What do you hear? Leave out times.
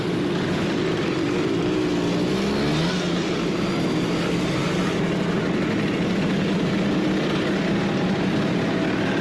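A crowd of two-stroke scooter engines, vintage Vespa-style scooters in a slow column, running as they ride past in a loud, steady blend of exhausts.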